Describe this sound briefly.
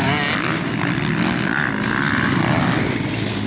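Several motocross motorcycles running on a dirt track, their engines revving up and down as they accelerate, jump and shift gears.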